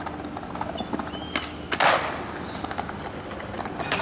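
Skateboard wheels rolling over stone paving, with a light clack about one and a half seconds in and then one sharp clack of the board hitting the ground about two seconds in.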